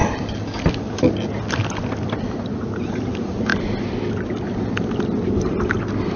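A few sharp knocks and clicks as a just-landed crappie is handled in a small boat, the loudest about a second in, then lighter ticks. Under them runs a steady low rumble.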